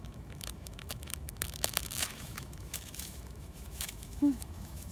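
Wild onion clump being pulled up by a gloved hand: dry leaf litter crackling and roots snapping and tearing out of the soil, with a burst of snaps about two seconds in. A short low voice sound, like an effort grunt, about four and a half seconds in.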